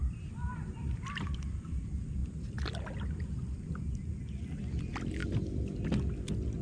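Water sloshing and splashing around a bamboo raft being worked across deep lake water, with a few scattered knocks and a low rumble throughout.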